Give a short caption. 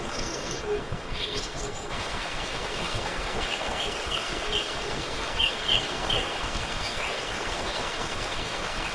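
Running water in a stone-lined channel making a steady rush, with short runs of small bird chirps several times.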